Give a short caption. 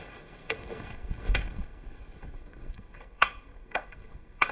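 Light, irregular clicks and taps from hands working the plastic parts and catches of an Elna eXplore 220 sewing machine around its bobbin area, feeling for the feed-dog drop lever.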